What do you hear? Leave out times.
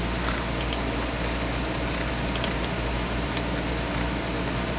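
Clicks of a computer mouse's buttons, about a dozen, several in quick pairs like double-clicks, over a steady low hum.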